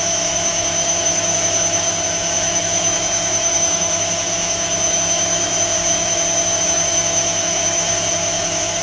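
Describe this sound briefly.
Electrolux EW 855F washing machine in an interim spin, the drum and motor running at a steady speed: a faint, even hum with a steady high whine.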